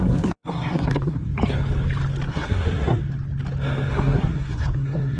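Jet ski engine idling steadily as a low, even hum. The sound cuts out for a moment about half a second in, then carries on unchanged.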